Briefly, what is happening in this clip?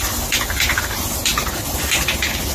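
Aerosol can of black spray paint sputtering as it runs low, a quick irregular string of spits and clicks over a faint spray hiss.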